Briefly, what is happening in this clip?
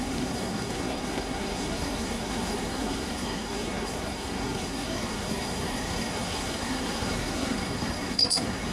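Isuzu Giga heavy truck's diesel engine idling steadily.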